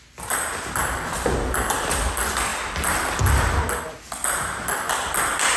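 Table tennis rally: the celluloid ball clicks sharply off the paddles and the table, two to three hits a second, starting about half a second in after a quiet start. A heavy low thud comes about midway, the loudest moment.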